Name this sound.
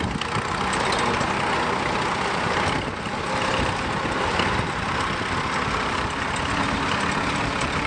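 tractor engine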